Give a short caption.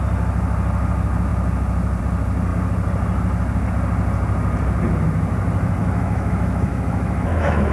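Tracked armoured recovery vehicle driving: its heavy engine runs steadily.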